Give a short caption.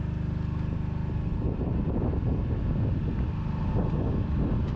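Boat's generator running with a steady hum.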